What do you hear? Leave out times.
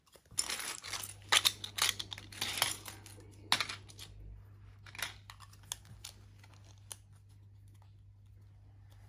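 A clear plastic bag of LEGO pieces crinkling as it is torn open and handled, with plastic pieces clattering onto a wooden tabletop. Later come scattered clicks of LEGO pieces being picked up and handled.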